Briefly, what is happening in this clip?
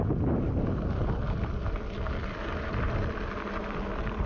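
Wind buffeting the microphone of a camera on a moving bicycle, over the rumble of tyres rolling on a gravel trail. The noise is loud and steady, with no break.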